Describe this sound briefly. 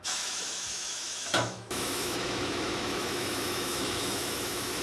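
Cobbler's finishing machine running, with the spinning abrasive wheels sanding and trimming a new stacked leather heel and leather sole edge.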